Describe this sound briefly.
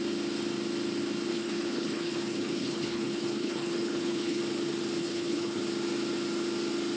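Wakeboard tow boat's engine running at a steady cruising speed, a constant drone under a hiss of rushing water and wake.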